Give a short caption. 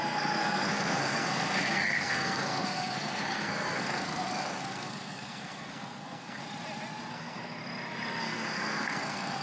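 Go-kart engines buzzing as karts lap the track, the sound swelling and fading as each pass goes by and the pitch rising and falling with the throttle.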